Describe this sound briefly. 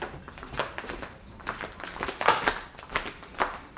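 Light scattered knocks.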